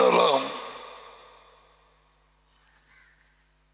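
A man's voice through a headset microphone: a few words ending about half a second in and fading away, then near silence.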